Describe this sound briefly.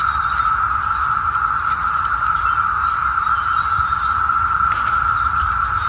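Chorus of Brood X 17-year periodical cicadas: a steady, unbroken high-pitched drone that sounds like a UFO.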